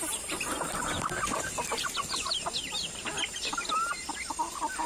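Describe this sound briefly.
A flock of chickens, hens and roosters, clucking softly and continually, many short calls overlapping.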